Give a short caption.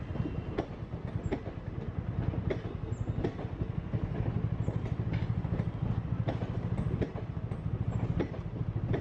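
Passenger coaches of an express train departing the station, rolling past with their wheels clacking over rail joints in a steady run of clicks.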